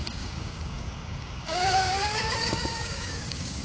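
The twin brushless electric motors of an RC speed boat whine as the boat runs past close by. The whine sets in about two seconds in, rises in pitch and then levels off, lasting under two seconds. Wind rumbles on the microphone throughout.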